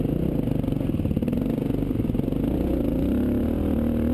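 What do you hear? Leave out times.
Honda XR400 trail bike's single-cylinder four-stroke engine running under load, its revs rising and falling as it rides over stony ground, with clatter and knocks from the bike and stones.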